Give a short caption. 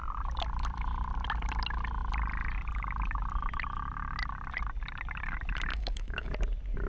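Water sloshing and gurgling around a camera held at and just under the lake surface, with many small splashes and clicks.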